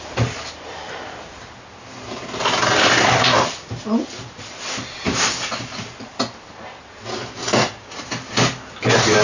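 A cardboard shipping box being worked open by hand: scraping and rustling of cardboard and packing tape, with two sharp knocks near the end.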